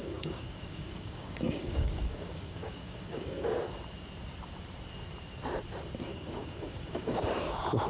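Steady high-pitched chorus of insects, with a few soft knocks and rustles from hands handling a caught fish in the boat.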